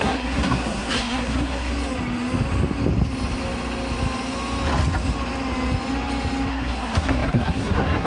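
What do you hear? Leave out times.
Cat 314 compact excavator's diesel engine running under load, with a wavering hydraulic whine as the boom and bucket work.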